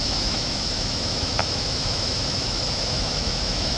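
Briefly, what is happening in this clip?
Steady rushing roar of a waterfall crashing into its plunge pool, with low wind rumble on the microphone.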